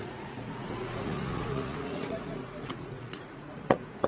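Large knife cutting through a scaled snapper chunk on a wooden chopping block, with a few light ticks and then one sharp knock of the blade striking the wood near the end. A low engine hum sits underneath.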